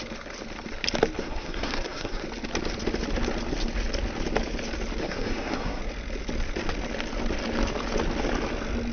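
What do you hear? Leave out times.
Mountain bike riding over a dirt trail: tyres rolling over the ground and the bike rattling over bumps, with scattered sharp knocks.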